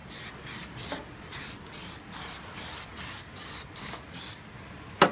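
Aerosol can of trim adhesive spraying onto rubbery underlayment in about a dozen short hissing spurts, roughly two or three a second, followed by a single sharp knock about five seconds in.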